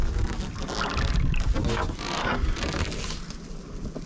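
Wind rumbling on the microphone over water lapping around a small boat, with a few short, sharper noises in the middle.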